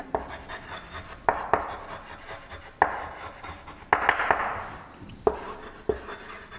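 Chalk writing on a blackboard: short scratching strokes, each starting with a sharp tap as the chalk meets the board.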